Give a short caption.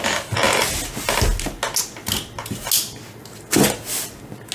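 A cardboard shipping case being opened and unpacked by hand: packing tape tearing with rasping swishes, cardboard rustling and scraping, and sealed boxes knocking as they are set down.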